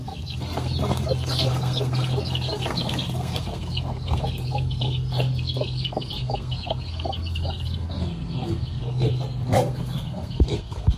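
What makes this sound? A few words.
chicken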